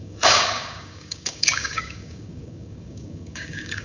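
A chicken egg struck once, sharply, against the rim of a ceramic bowl about half a second in. A few small clicks and a short wet sound follow as the shell is pulled apart and the egg drops into the bowl.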